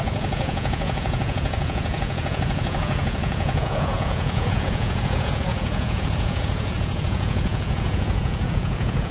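Veteran car engine running heard on board, a fast, steady, even beat, with the engines of the surrounding veteran cars mixed in.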